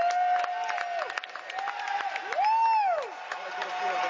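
Spectators in an arena hall cheering and clapping at the end of a jiu-jitsu bout. Two long shouts near the camera are the loudest sounds: one held near the start, and a second about two and a half seconds in that rises and falls in pitch.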